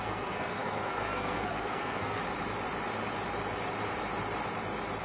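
Truck engine running steadily, with people's voices mixed in.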